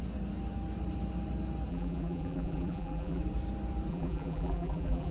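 Caterpillar 313 hydraulic excavator's diesel engine running steadily under a faint thin whine that fades out about four seconds in.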